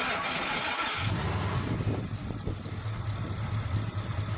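A Roush-supercharged Ford Coyote V8 starts up, catching at once with a sudden loud burst. About a second in it settles into a steady idle.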